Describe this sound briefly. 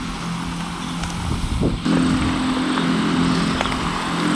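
A steady low mechanical hum from a running motor.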